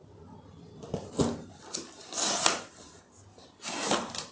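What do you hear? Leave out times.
Hands handling a monitor's cardboard box and its foam and plastic-bagged packing: a string of irregular scrapes, rubs and small knocks.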